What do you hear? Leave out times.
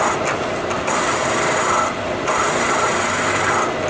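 Bridgeport vertical mill running under load as a 3/4-inch counterbore cuts into a steel bar: a steady scraping cutting noise over the machine's hum.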